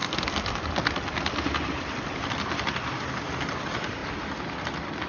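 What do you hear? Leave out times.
IHC model steam locomotive pulling passenger cars along the layout's track.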